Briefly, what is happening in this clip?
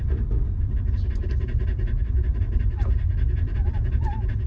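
Nursing mother dog panting steadily over a continuous low rumble.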